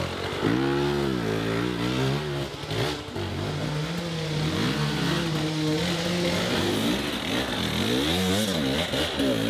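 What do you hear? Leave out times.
Husqvarna two-stroke enduro motorcycle engine revving hard and unevenly, its pitch rising and falling again and again as the throttle is worked on a steep climb.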